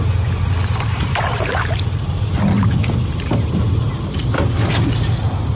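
Small boat sounds on the water: scattered short ticks and light splashes, with one dull knock about two and a half seconds in, over a steady low rumble.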